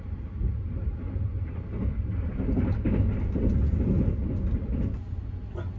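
Sunrise Izumo overnight sleeper train, a 285 series electric train, running along the line, heard from inside a compartment: a steady low rumble that swells louder for a couple of seconds midway, with a few faint clicks.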